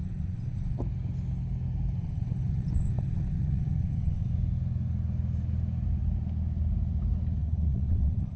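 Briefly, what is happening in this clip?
4x4 truck engine and drivetrain running steadily on an off-road trail, a low hum that grows slowly louder, with a few light knocks.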